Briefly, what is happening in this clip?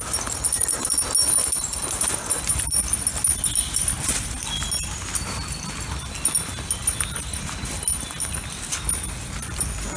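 Footsteps and rustling of a person walking dogs on leads along a woodland path.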